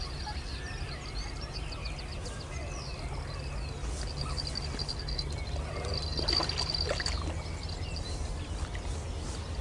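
Birds singing in the open, with a high rapid trill that repeats, over a low steady rumble. A short cluster of scuffling noises comes a little past the middle.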